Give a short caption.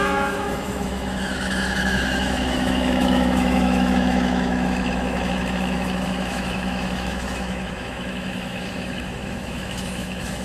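Passenger train passing close by at speed.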